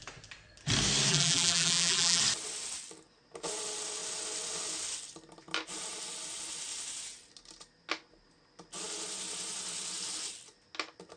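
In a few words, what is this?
power tool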